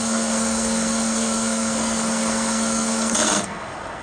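Honda S2000 fuel injectors running on an injector test bench during a flow test, spraying test fluid into graduated measuring cylinders with a steady buzzing hum and hiss. The machine cuts off about three and a half seconds in.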